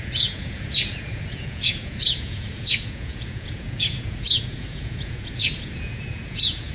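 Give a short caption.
House sparrows chirping.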